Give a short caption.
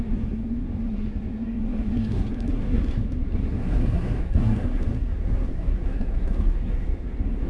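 Metroline bus DE1150 under way, heard from inside the passenger saloon: a steady engine and road rumble whose engine note shifts in pitch a few times as the bus changes speed.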